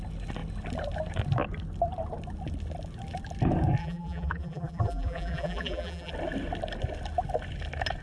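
Water heard underwater: a continuous muffled wash with many small clicks and crackles, and a louder surge of water noise about three and a half seconds in.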